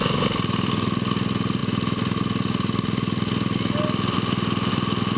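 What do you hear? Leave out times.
Small go-kart engine idling steadily at a constant, unchanging pitch, with no revving.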